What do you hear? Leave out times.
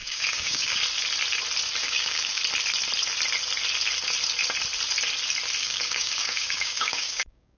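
Marinated chicken pieces frying in hot oil in a nonstick frying pan: a steady sizzling hiss with scattered crackles and pops.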